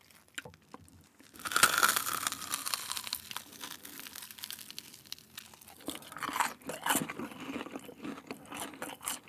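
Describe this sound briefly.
Biting into a fried cheese ball and chewing it.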